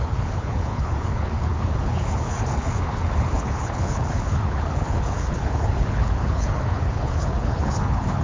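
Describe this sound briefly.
Marsh ambience: a steady low rumble with faint, high-pitched chirps and ticks scattered over it.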